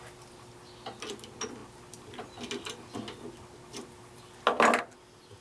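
Drill press chuck being tightened on a small pilot drill bit: a run of light metallic clicks and rattles, with a louder clatter about four and a half seconds in.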